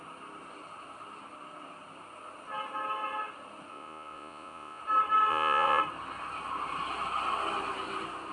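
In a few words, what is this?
vehicle horn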